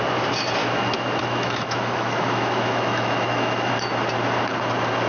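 Steady rush of a Boeing 747-8's cabin noise in flight, with a constant low hum under it, and a few light clinks of utensils and dishes as food is plated in the galley.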